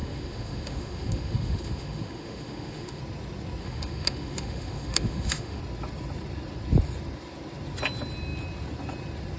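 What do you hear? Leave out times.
Steady low background rumble with scattered light clicks and metallic taps as a serpentine belt is worked off its pulleys by hand, a ratchet wrench holding the spring tensioner released.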